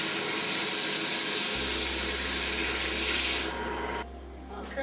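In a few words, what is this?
lathe sanding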